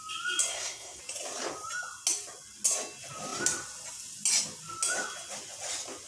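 A flat metal spatula stirs boiled peanuts and potatoes in a metal kadai, scraping and knocking against the pan about once or twice a second over a low sizzle. A short rising squeak comes back every second or two.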